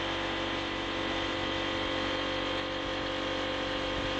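Tyre inflator with a dial gauge pushing compressed air into a car tyre through its valve: a steady hiss over a steady machine hum.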